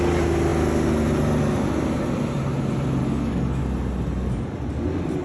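Heavy-haulage prime mover's Cummins diesel engine pulling an oversize low-loader past at close range, its deep engine note and the rumble of many tyres slowly fading as it moves away.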